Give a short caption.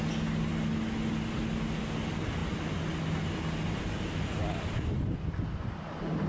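Steady hum and hiss inside an ETS electric train coach.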